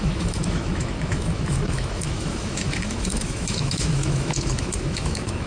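Small steel clutch parts clicking and clinking against each other and the clutch hub as they are handled and set in place by hand, in scattered light taps, with one sharper click about three and a half seconds in.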